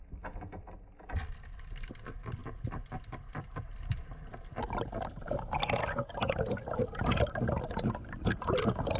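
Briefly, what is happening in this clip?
Water bubbling and sloshing around a diving camera's microphone.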